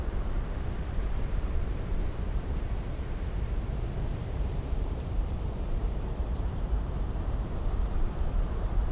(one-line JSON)
{"title": "Larix wind. Pušyno g., Utena, Lithuania - Larix wind", "date": "2018-09-27 16:38:00", "latitude": "55.52", "longitude": "25.63", "altitude": "136", "timezone": "Europe/Vilnius"}